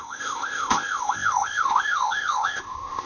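RadioShack NOAA weather radio sounding its alert for a severe thunderstorm warning: a falling siren sweep repeating about three times a second, growing louder, then a brief steady tone just before the broadcast voice begins.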